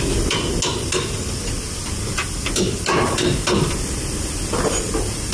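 Sharp metallic clicks and taps of a hand tool working the hub nut on a pickup's front wheel hub while the rotor is refitted, in irregular groups: four spaced clicks, then a quicker cluster about two and a half seconds in, and a few more near the end.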